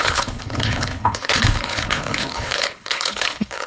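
Clear plastic blister tray from action-figure packaging crackling and clicking as it is handled, in a quick irregular string of sharp clicks with a short lull near the end.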